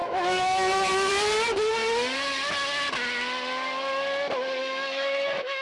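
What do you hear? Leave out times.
Formula 1 car's V8 engine at high revs, its pitch climbing steadily and dropping sharply at each upshift, about six gear changes.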